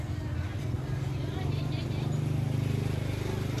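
A motorbike engine running close by, a steady low hum that grows stronger about a second in.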